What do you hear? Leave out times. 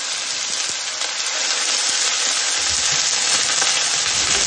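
Chicken cutlets sizzling in hot oil in a frying pan.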